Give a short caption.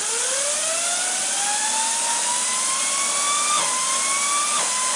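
Compressed air blasting a wheel bearing cleaned with mineral spirits.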